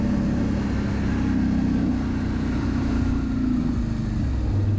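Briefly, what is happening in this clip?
ATV engine running under the rider as it cruises over sand, its note rising and falling with the throttle several times over a steady drone.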